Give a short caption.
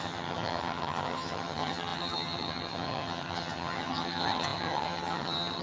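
Basketball game sounds in a large hall: a basketball bouncing on the hardwood court, short high squeaks of sneakers, and steady chatter of spectators and players.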